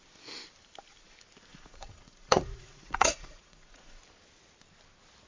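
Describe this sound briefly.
Wooden spoon scraping and knocking against a frying pan as food is served out of it, a few sharp knocks among short scrapes.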